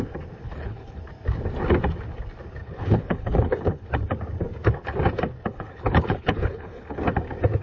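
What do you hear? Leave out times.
Underwater camera audio: a muffled, surging rumble of water moving around the housing, with frequent sharp clicks and knocks throughout.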